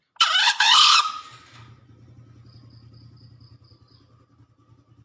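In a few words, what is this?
junglefowl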